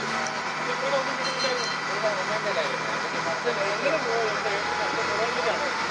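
Boat engine running steadily as the boat moves along the water, with voices talking over it.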